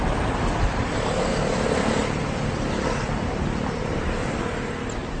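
Street traffic: a motor vehicle drives past with a steady engine drone, loudest about one and a half seconds in, over a continuous traffic hum.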